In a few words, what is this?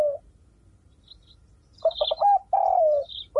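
pigeon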